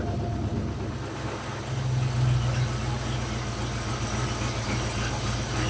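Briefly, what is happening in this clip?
A carburetted 1976 Dodge CruiseAir motorhome engine, just started cold after two pumps of the gas pedal.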